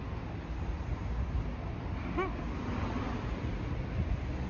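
Steady low rumble of city traffic. About halfway through there is a single short, high-pitched call.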